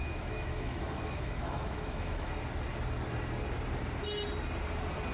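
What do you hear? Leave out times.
Boeing 757 freighter's jet engines running as it rolls along the runway.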